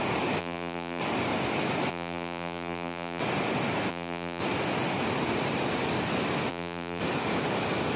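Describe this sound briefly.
Waterfall and water rushing down bare rock slabs, a steady, unbroken rush of falling and sliding water.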